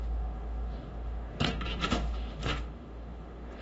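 Scissors snipping through narrow grosgrain ribbon: a few short, faint cuts about midway.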